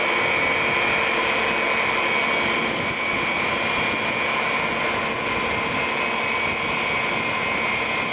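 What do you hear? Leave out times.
Heavy diesel machinery: a wheel loader's engine running.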